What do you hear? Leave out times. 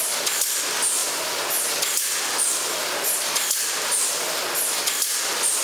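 Horizontal pouch-packing machine running steadily: a continuous mechanical clatter with an even rhythm of sharp clicks.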